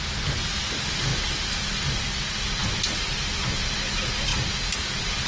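Steady low rumble inside the cockpit of a Boeing 737 MAX 8 taxiing onto the runway with its CFM LEAP-1B engines running, a faint steady hum above it. A couple of faint short ticks come about two and a half and four and a half seconds in.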